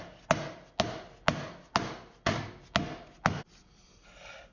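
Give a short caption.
2005 Honda Recon 250's front brake drum being knocked onto its hub to seat it over the shoes.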